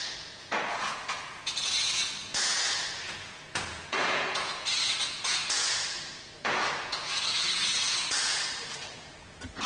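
Tools knocking and scraping against the metal of an empty cheese vat: about eight sharp strikes at uneven intervals, each dying away in a hissing ring.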